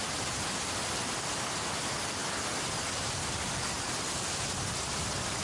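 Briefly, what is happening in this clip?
Strong wind buffeting the microphone as a steady rushing noise.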